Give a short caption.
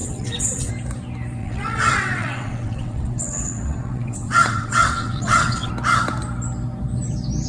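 Birds calling at intervals.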